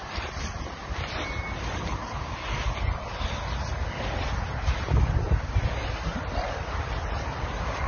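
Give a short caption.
Wind buffeting the microphone outdoors.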